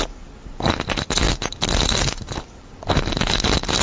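Close-miked ASMR trigger sounds: about four short, noisy bursts of handled-object sound, each half a second or so, with brief quieter gaps between.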